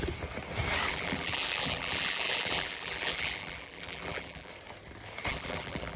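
A kangaroo-leather racing suit and its clear plastic wrapping being handled, crinkling and rustling irregularly, with the sharpest crackle about two and a half seconds in.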